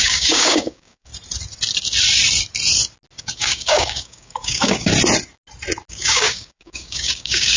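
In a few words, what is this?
leaves rustling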